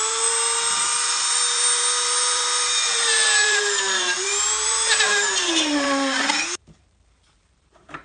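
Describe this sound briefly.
Dremel rotary tool with a small grinding stone running at high speed, grinding into plastic to enlarge holes.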